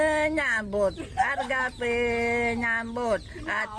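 A person singing unaccompanied: slow, long held notes, each sliding down in pitch at its end, with a brief broken phrase in between.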